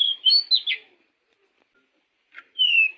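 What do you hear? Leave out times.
Male pied bushchat (decu) singing.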